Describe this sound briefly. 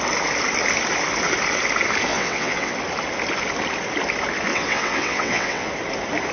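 Shallow stream water flowing steadily.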